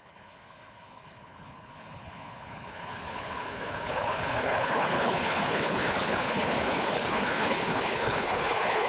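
PKP EN57 electric multiple unit approaching and passing at speed. Its running noise swells over the first four seconds, then holds loud and steady. A faint high tone appears near the end.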